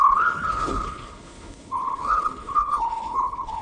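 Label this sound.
whistling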